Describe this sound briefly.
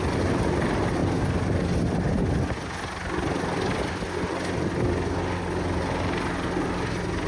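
Large rescue helicopter hovering overhead, its rotors and engines giving a steady hum.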